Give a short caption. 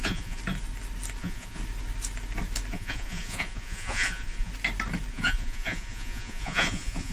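A steel knife blade scraping and prying under the edge of an old leather footbed, working it loose from the shoe: irregular small clicks and scrapes.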